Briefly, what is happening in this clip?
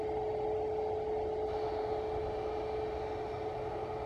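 Boeing 737 MAX's CFM LEAP-1B jet engines at taxi idle: a steady hum with one strong held tone over a low rumble.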